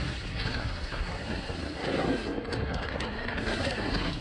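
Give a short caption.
Mountain bike descending a rough dirt trail at speed: tyres rolling over dirt and rocks and the bike rattling over bumps, with frequent knocks and steady wind noise on the microphone.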